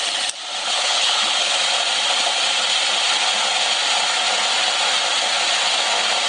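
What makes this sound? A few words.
electric motor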